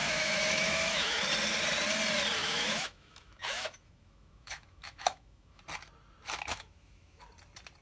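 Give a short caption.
Electric hand drill boring holes through the underside of a bicycle's metal bottom bracket shell. A short burst comes first.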